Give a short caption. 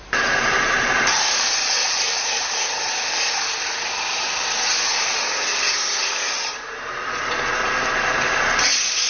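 Sandpaper held by hand against a segmented wooden disc spinning on a wood lathe.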